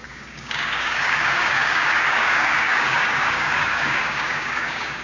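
Audience applauding, starting abruptly about half a second in as the session closes and fading out near the end.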